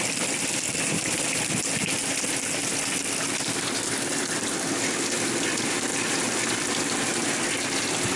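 Heavy rain falling steadily: a continuous hiss with many small raindrop ticks.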